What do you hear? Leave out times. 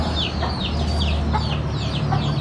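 Chickens clucking.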